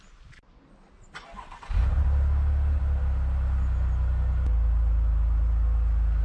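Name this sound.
car engine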